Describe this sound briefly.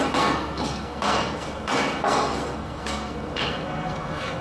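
About nine sharp metal clanks as a tub of steel brake shoes is handled and moved.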